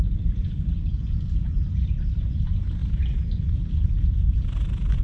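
Domestic cat purring, a steady low rumble, while it is stroked on the head and cheek. Birds chirp faintly in the background, and there is a brief rustle about four and a half seconds in.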